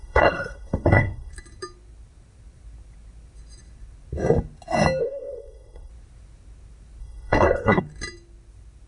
Sound effects > Objects / House appliances
FOODKware Cinematis KitchenAccessories CeramicDesk CeramicTop Put Remove Mid 02 Freebie
Placing and removing a medium ceramic lid on a ceramic surface. This is one of several freebie sounds from my Random Foley | Vol. 4 | Pots & Containers pack.
Sound, Foley, Recording, Zoom, Freebie, Effects, Close, Handling, Mid, Ceramic, PostProduction, Open